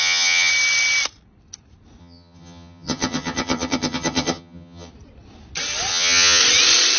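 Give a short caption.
Power drill driving a self-drilling screw into a rusty iron weight. Short bursts and knocks come first.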